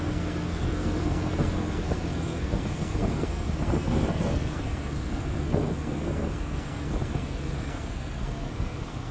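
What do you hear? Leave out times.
Steady engine and road noise of a motor vehicle being driven.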